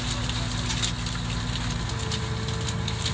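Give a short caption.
A fishing boat's machinery runs with a steady low hum and a held whine, over a dense crackle of many fish flapping and slapping on the deck as the net spills its catch.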